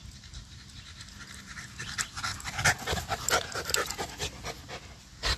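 Small Aussie-mix dog panting hard and fast close to the microphone, out of breath from sprinting after a fetch ball; the panting starts about one and a half seconds in. Two louder knocks sound near the end.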